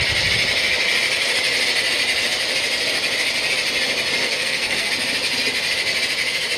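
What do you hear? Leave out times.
Live-steam G-gauge model of a Rio Grande K-27 locomotive running with its train, giving a steady hiss of steam.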